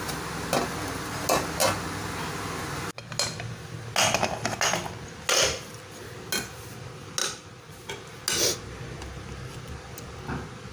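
Steady sizzle of oil frying, with a few sharp taps of a steel strainer against the pan. It cuts off suddenly and gives way to a series of sharp metallic clinks, a steel spoon knocking against a steel pressure cooker and steel plate while serving kuruma.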